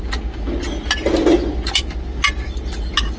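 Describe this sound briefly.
Close-up eating sounds: chewing with many sharp mouth clicks, and a few clinks of a metal spoon against a glass food container, over a steady low hum.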